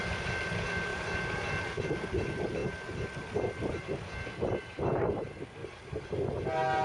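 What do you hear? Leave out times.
Diesel freight train approaching a grade crossing.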